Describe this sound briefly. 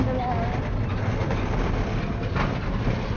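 A steady, loud, noisy din with a heavy low rumble, with a few scattered voices calling out in it.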